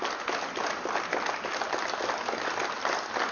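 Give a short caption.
Audience applauding.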